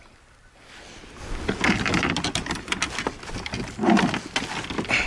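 Handling noise on a plastic kayak: irregular knocks, clatter and rustling as gear and the fish are moved about on the deck, in three louder bunches beginning about a second in.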